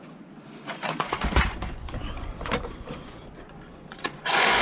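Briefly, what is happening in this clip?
Scrap metal being handled and tossed: scattered knocks and clanks.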